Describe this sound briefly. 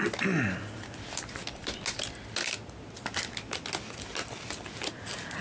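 Stiff trading cards being thumbed through by hand: irregular clicks and slides as each card edge snaps off the stack.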